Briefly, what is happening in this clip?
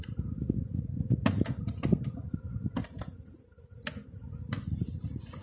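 Irregular sharp clicks and knocks of wooden honey frames and a plastic box being handled, over a low, uneven hum of honeybees.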